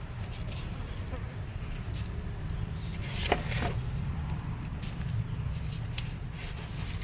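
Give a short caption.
Kittens nursing and crawling over their mother cat: soft scratching and clicks of small paws and claws.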